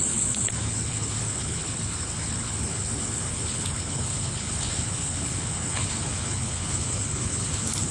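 Insects chirring outdoors in a steady, high-pitched, unbroken drone, with a couple of faint sharp clicks about half a second in.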